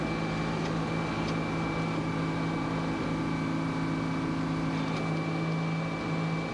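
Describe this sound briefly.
Sawmill's engine and hydraulics running at a steady drone with a low hum, with a few light knocks as the log is turned on the carriage.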